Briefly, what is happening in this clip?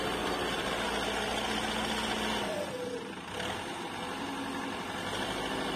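Diesel engine of a Bull backhoe loader working in mud, running hard under load. It eases off briefly several times and climbs back up in pitch.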